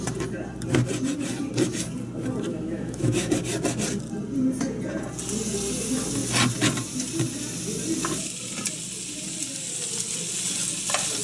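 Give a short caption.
Raw chicken being cut on a plastic cutting board, with scattered knife clicks.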